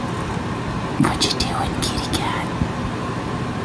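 A person whispering briefly, soft hissy sounds lasting about a second and a half from a little over a second in, over faint room noise.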